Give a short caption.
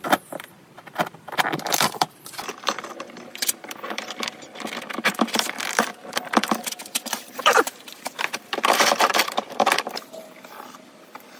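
A pointed hand tool scratching and scoring a circle into a painted prop surface.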